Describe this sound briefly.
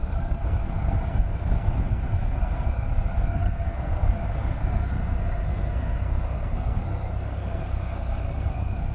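Sonalika tractor's diesel engine running steadily under load as it drags a rotary tiller through flooded paddy mud, with the tiller churning the mud and water.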